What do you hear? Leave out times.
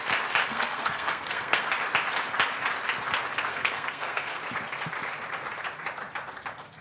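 Audience applauding.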